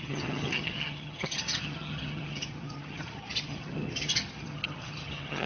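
Birds chirping now and then over quiet outdoor background, with soft handling sounds from hands peeling the charred skin off a roasted tomato.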